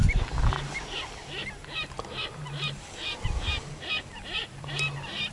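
Waterfowl calling across open water: a steady run of short, repeated calls, about two or three a second, with a few lower honking notes underneath.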